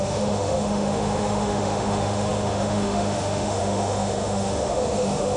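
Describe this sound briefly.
Walk-behind rotary lawn mower's small petrol engine running at a steady, unchanging speed while it cuts grass.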